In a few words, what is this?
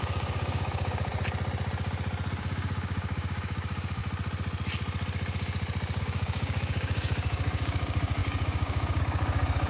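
motorcycle engine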